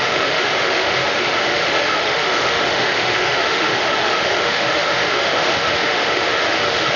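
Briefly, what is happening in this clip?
Geared-head metal lathe running steadily, its headstock gearing giving a constant whine over an even mechanical hum.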